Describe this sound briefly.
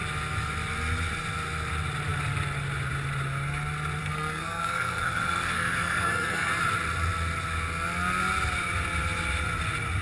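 Arctic Cat snowmobile engine running at speed, with wind buffeting the microphone.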